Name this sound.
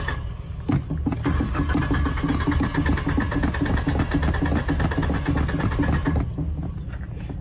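car starter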